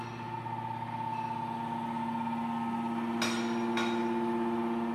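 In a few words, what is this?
hydraulic baler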